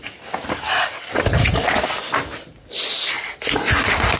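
Pages of a textbook being leafed through by hand: paper rustling and flicking, with one louder swish of a page about three seconds in.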